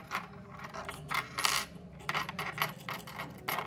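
Steel tremolo springs from an Ibanez Edge III tremolo kit being handled: irregular light metallic clinks as the springs knock together, mixed with the crinkle of the plastic zip bag they are pulled from.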